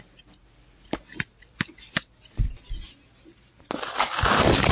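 A few separate plastic clicks as a handheld pencil sharpener is handled, then from about four seconds in a loud, scratchy grinding as a Prismacolor colored pencil is sharpened in it, the blade shaving the wood and lead.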